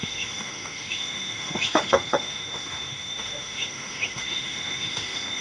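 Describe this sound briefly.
Steady chorus of night insects chirping, with chicks peeping softly and a few sharp knocks.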